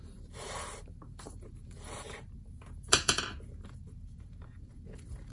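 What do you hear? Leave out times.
Leather lace pulled through the woven loops of a leather baseball glove web: four short rasping pulls, the loudest starting with a sharp click.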